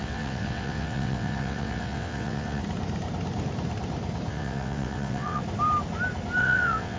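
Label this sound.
whistling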